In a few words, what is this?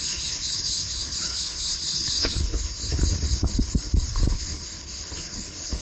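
insects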